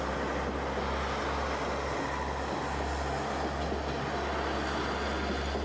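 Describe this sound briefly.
Diesel railcars idling with a steady low engine hum at the platform.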